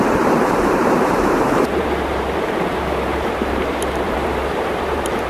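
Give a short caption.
Steady rushing noise like running water.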